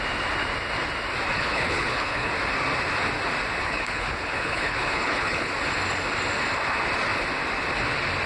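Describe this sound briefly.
Kawasaki R160B subway car running through a tunnel, heard from inside the car: a steady rush of wheel, rail and tunnel noise.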